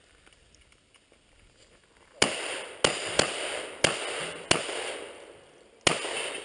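Six shotgun shots, starting about two seconds in: five in quick, uneven succession, then a last one after a pause of more than a second. Each shot is followed by a short echoing tail.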